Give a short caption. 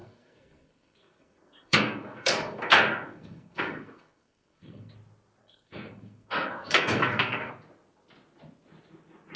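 Table football in play: irregular sharp knocks and slams as the ball is struck by the player figures and bangs against the table, and the rods hit their stops. The knocks come in quick bursts with brief pauses between rallies.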